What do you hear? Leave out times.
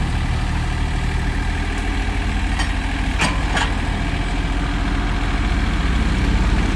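Komatsu PC30 mini excavator's diesel engine running steadily.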